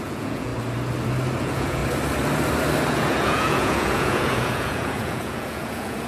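Double-decker bus pulling away from its stand and driving past close by. The engine hum and tyre noise grow louder, peak about three and a half seconds in as the bus passes, then fade.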